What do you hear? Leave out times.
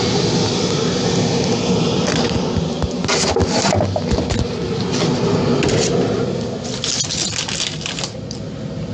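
Kitchen sounds of a mug of tea being made: a steady hiss of water, with scattered sharp clinks and knocks of the mug and utensils.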